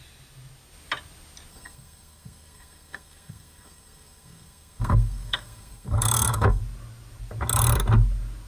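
Light metallic clicks and ticks of spanners and tools on the steering and pedal linkage bolts. About five seconds in come several loud, short hissing bursts, about a second apart, of a WD-40 aerosol being sprayed onto the linkage.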